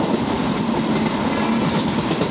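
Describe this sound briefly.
Passenger train running at speed, heard from inside a carriage: a steady rumble of wheels on the track with scattered clacks over rail joints.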